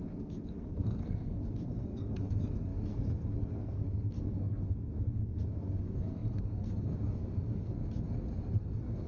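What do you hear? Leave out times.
Cabin noise of an Airbus A340-600 landing.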